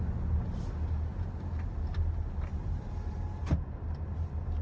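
Road and tyre noise inside the cabin of a Toyota RAV4 Hybrid on the move, a steady low rumble, with one sharp knock a little past three and a half seconds in.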